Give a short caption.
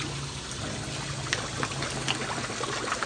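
Water trickling and splashing steadily into a tilapia tank, with a steady low hum under it and a few short sharp splashes.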